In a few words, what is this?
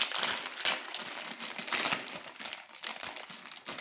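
plastic wrapper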